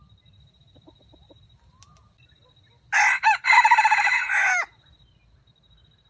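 A junglefowl rooster crows once, about three seconds in: a short crow of under two seconds with a brief break after its opening note.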